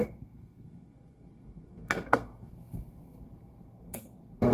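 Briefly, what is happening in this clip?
An egg frying in oil in a ceramic-coated frying pan on an induction cooktop.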